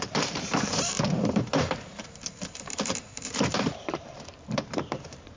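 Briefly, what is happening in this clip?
Shards and slabs of shattered bulletproof glass clinking, crunching and scraping as they are handled.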